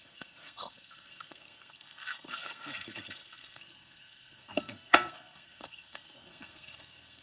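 Metal shovel scraping and knocking against a fire-hardened lump of baked earth and the ground, with a louder metallic clank about five seconds in that rings briefly.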